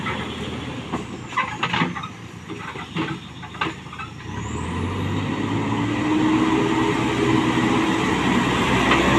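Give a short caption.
JCB backhoe loader's diesel engine working under load as the front bucket pushes soil along a dirt track, its pitch rising and falling as the throttle opens and eases.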